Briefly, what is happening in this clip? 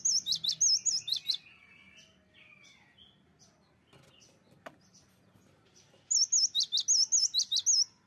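Cinereous tit (gelatik batu) singing.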